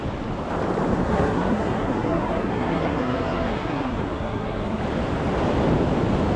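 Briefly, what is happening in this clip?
Small waves breaking and washing up a sandy beach, with wind buffeting the microphone.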